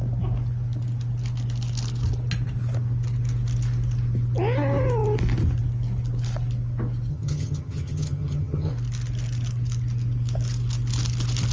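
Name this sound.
kitten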